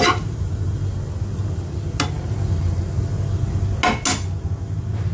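A metal utensil clinking against a ceramic plate while meatballs are served onto it: one clink near the start, a faint one midway, and two sharp clinks in quick succession near the end, over a steady low hum.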